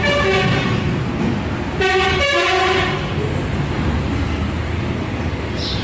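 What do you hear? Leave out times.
Vehicle horns honking in short toots, about five in all, several coming in quick pairs, over steady background noise.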